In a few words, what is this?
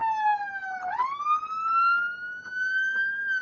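police siren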